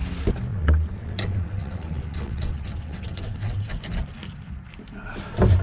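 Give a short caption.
Hand tools on a sailboat's pad eye bolts: a socket ratchet clicking in quick runs, with knocks and clinks of metal as the nuts are tightened onto the steel backing plate. A low steady hum sits under the first part.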